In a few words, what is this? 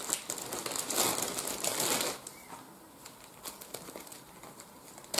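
plastic packaging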